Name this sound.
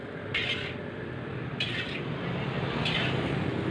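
wok spatula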